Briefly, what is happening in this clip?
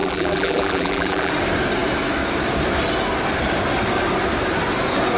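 Steady engine rumble from the sound modules of 1:14 RC model trucks, mixed with the general noise of a busy exhibition hall.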